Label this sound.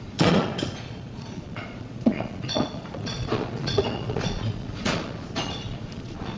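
knocks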